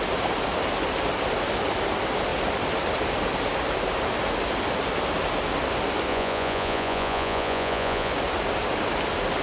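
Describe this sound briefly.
Rocky forest stream rushing steadily over stones, an even, unbroken wash of water.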